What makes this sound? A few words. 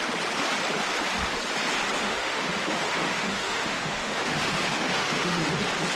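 sea waves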